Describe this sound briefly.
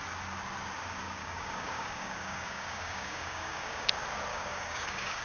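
A steady low hum under outdoor background noise, with scattered light clicks and knocks.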